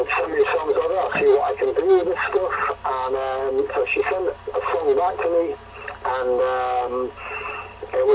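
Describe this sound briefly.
Speech: a voice talking on without a break, thin and phone-like, as over a call line.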